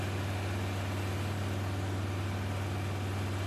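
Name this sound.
diesel engine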